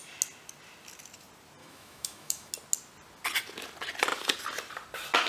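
Small plastic-and-metal VEX limit switches clicking and tapping as they are handled in a small cardboard box, then a stretch of cardboard rustling and scraping from about three seconds in as the box is folded shut.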